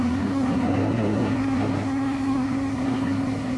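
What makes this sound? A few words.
helicopter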